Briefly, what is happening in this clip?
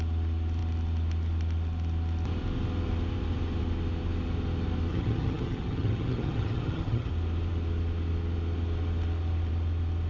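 Cessna 162 Skycatcher's four-cylinder Continental engine and propeller, heard from inside the cabin, running up to takeoff power.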